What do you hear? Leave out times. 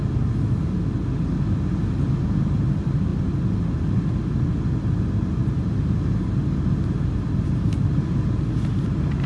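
Steady low outdoor background rumble.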